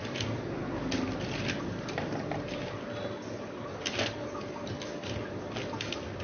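Scattered light clicks and taps of hands handling an electric fan's motor housing and bushing parts, over a faint steady hum.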